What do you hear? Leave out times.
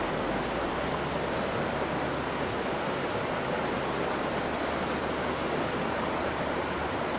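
Steady rush of flowing water, broken off abruptly a few times by cuts.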